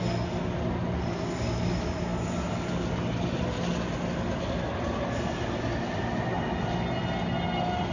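Taipei Metro C321 electric train pulling out of an underground station, with a steady rumble of wheels on rail as it runs past the platform. A faint motor whine climbs slowly in pitch in the second half as the train gathers speed.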